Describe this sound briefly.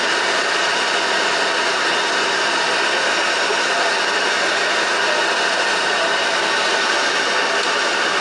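Boeing 737-500's CFM56 jet engines at taxi idle, heard inside the cockpit.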